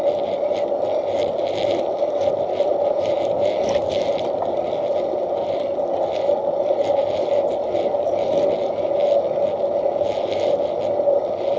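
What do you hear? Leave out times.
Steady rolling noise of a bicycle's tyres on an asphalt path, with wind and vibration on the action camera's case and light scattered crackles.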